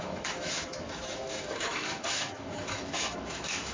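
Scissors cutting through a stiff sheet of backed paper: a run of short snips, about two to three a second.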